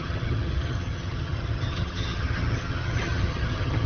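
Caterpillar D7R crawler dozer's diesel engine running steadily as it pushes a load of dirt with its blade.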